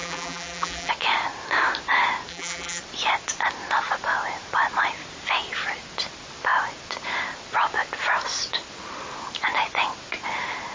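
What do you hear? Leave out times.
A woman speaking in a whisper.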